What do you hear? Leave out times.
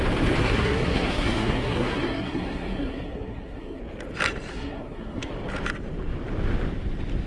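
Wind from the flight of a tandem paraglider buffeting the camera microphone: a low rumble that swells and eases.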